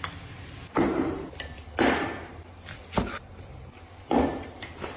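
Meat cleaver striking a wooden board in about five sharp chops, roughly one a second, each followed by a ringing tail.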